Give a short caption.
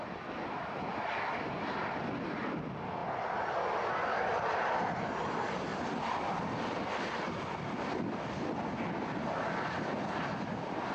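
The CFM56 turbofan engines of a Boeing 737-400 running at high power as the airliner rolls down the runway for takeoff: a continuous jet roar with a faint high whine.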